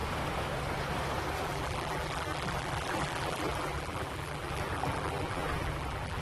Xikou, Tamsui Dist., 新北市 - On the coast
On the coast, Sound of the waves
Zoom H2n MS+XY
New Taipei City, Tamsui District